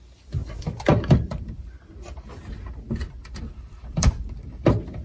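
RJ45 plugs on Ethernet patch cables being handled and pushed into a network switch's ports: several short, sharp plastic clicks and knocks, the loudest about a second in and two more near the end.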